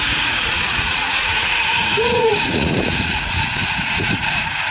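Zip line trolley pulleys rolling along the steel cable: a loud, steady whirring hiss over a low rumble, which drops away near the end.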